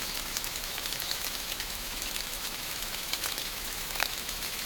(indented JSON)
{
  "title": "Steinbachtal, rain, WLD",
  "date": "2011-07-18 11:54:00",
  "description": "Steinbachtal, standing under a bush, rain, WLD",
  "latitude": "51.39",
  "longitude": "9.63",
  "altitude": "233",
  "timezone": "Europe/Berlin"
}